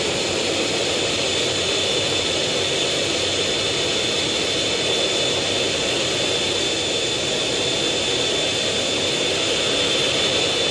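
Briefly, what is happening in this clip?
F/A-18 Hornet's twin jet engines running with a steady high whine over a continuous rush.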